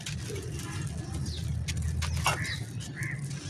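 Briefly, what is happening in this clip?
Dry, stony clay cakes crunching and crumbling as they are squeezed and broken apart by hand, with loose grit and dust pattering down in many small crackles.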